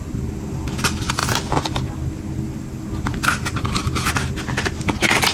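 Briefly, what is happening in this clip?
Cardboard CD sleeve and paper booklet being handled.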